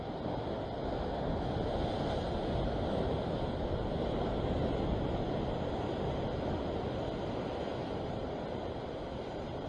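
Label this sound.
ocean waves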